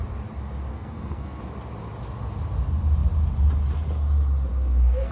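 A car engine running with a deep low rumble that grows louder about halfway through, with a hiss of tyres on wet asphalt coming in near the end.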